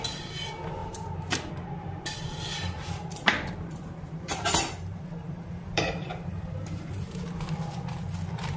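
Steel spatula and spoon clinking and scraping on a tawa (flat griddle) as a paratha is flipped and ghee is spread over it: a string of sharp metal clinks, the loudest about three and a half and four and a half seconds in, over a steady low hum.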